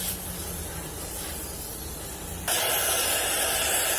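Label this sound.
gas torch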